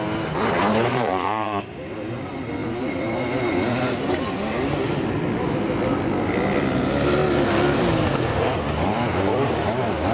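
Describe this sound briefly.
Sidecar motocross outfits racing past on a dirt track, their engines revving hard and rising and falling in pitch as they accelerate out of and back off into corners, one outfit after another. The sound jumps abruptly several times where the shots change.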